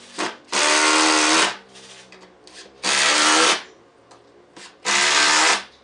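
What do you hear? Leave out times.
Cordless driver sinking wood screws into pine boards.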